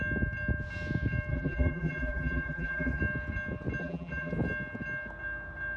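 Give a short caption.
Level-crossing warning bell ringing steadily as a CN diesel freight locomotive approaches.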